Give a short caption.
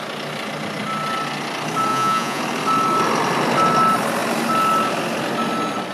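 John Deere 310SL backhoe loader's four-cylinder diesel running while the loader arm is worked.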